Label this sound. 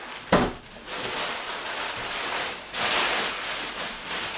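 bubble wrap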